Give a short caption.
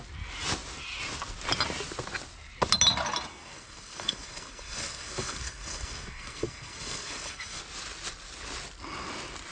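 Plastic garbage bags crinkling and rustling while empty cans and glass bottles clink and clatter as they are rummaged through by hand, in irregular bursts.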